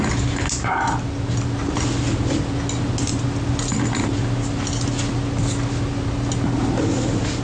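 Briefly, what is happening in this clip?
Small metallic clicks and light taps of steel tweezers handling tiny screws and parts on a Kodak Retina IIIS shutter's mechanism plate, scattered and irregular.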